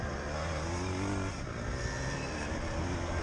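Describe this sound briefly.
Dirt bike engine heard from on the bike while racing, revving up and falling back again and again as the throttle is worked.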